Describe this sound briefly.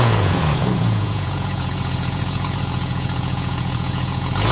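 1992 Jeep Cherokee XJ's 4.0-litre straight-six running with no muffler at all.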